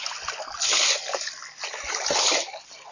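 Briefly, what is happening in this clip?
Water splashing and streaming off a wet collapsible mesh shrimp trap as it is hauled up out of the river.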